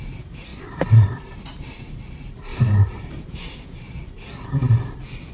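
A dog's heavy, rasping breathing, with a low snort about every two seconds. There is a sharp click about a second in.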